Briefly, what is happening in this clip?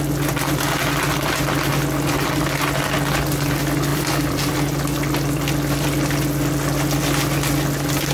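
Pot of broth heating toward a boil, a steady liquid hiss and bubble over a low, steady hum.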